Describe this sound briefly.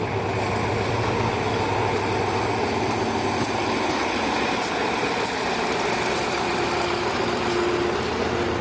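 GE diesel-electric locomotive GEA 4560 pulling a passenger train away from the station.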